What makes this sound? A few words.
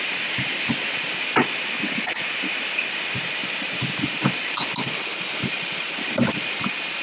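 keyboard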